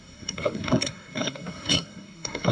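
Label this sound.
bearing puller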